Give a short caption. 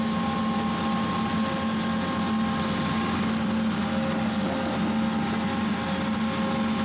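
Horizontal directional drill rig running steadily: an unchanging engine and hydraulic drone with a few constant whining tones.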